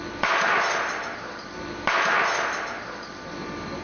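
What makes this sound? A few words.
cream charger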